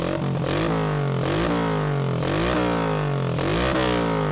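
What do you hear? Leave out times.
Suzuki Shogun's single-cylinder four-stroke engine being revved in the open.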